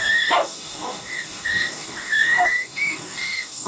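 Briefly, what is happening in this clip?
A dog barking repeatedly in short, sharp barks.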